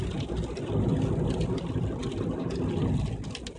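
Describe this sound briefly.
Car driving along a road: steady engine and tyre rumble, swelling briefly a few times.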